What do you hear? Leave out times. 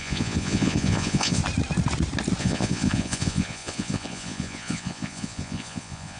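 Hooves of a Shetland pony and a larger horse galloping on grass.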